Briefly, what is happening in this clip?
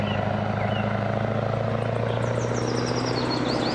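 Diesel engine of a road-train truck pulling tanker trailers, running steadily.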